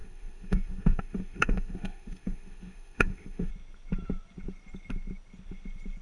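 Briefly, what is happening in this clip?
Mountain bike ridden over a rough dirt singletrack: tyres rolling on dirt and gravel under a low rumble, with irregular knocks and rattles as the bike bounces over the ground.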